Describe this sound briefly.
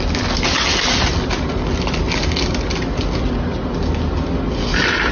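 Intermittent crinkling and rustling of packaging being handled.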